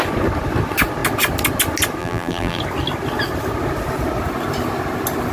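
About six sharp clicks in quick succession on the wire bars of a parrot cage, a little over half a second in, over a steady low background hum.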